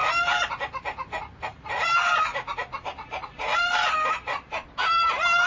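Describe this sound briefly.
Chickens clucking.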